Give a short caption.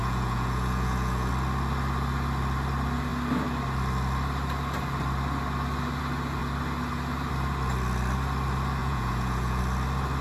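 Diesel engines of a JCB 3DX backhoe loader and a farm tractor running close together.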